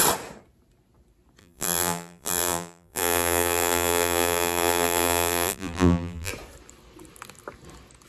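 Small electric food processor blending cooked chickpeas into hummus: three short pulses, then a steady run of about two and a half seconds with an even motor hum that cuts off suddenly. A low knock follows just after it stops.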